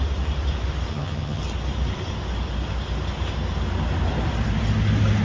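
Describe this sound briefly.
Idling truck engine.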